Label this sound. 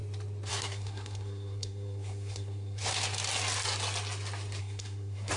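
food packaging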